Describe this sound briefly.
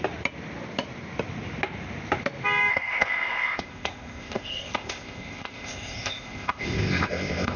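Butcher's knife chopping and slicing beef on a wooden block, giving frequent sharp knocks over busy market noise.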